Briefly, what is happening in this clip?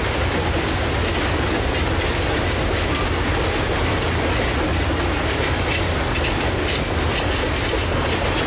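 Loaded covered hopper cars of a sand train rolling past.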